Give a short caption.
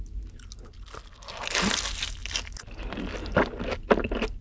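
Crunching and chewing of a long breaded cheese stick, many crisp crunches in quick, irregular succession.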